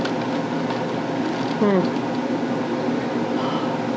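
Steady low room hum with a few faint clicks right at the start, and a short 'hmm' from a woman about two seconds in.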